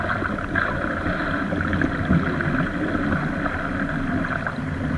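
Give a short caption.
Water rushing and splashing around a surfski paddled through choppy waves, with paddle strokes and scattered sharp slaps of water on the hull.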